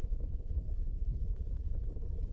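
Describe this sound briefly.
Wind buffeting the microphone while cycling, a loud steady low rumble, with a few faint clicks from the bicycle.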